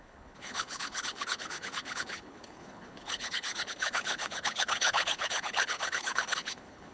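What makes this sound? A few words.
wood scraping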